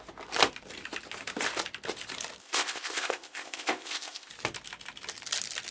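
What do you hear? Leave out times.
Foil trading-card pack wrappers crinkling and tearing as packs are opened, with stacks of cards being shuffled and flicked through by hand.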